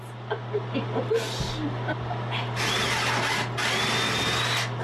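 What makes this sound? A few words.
drill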